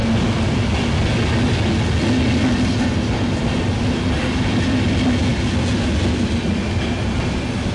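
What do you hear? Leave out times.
Locomotive-hauled passenger train rolling past close to the platform: a loud, steady rumble of coach wheels on the rails.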